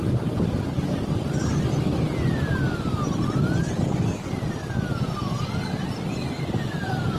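Airbus A330's jet engines running at low power as it rolls along the runway, a steady low rumble. About one and a half seconds in, a wailing siren starts, rising and falling about once every two seconds.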